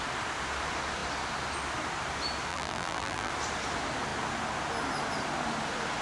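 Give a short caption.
Outdoor ambience.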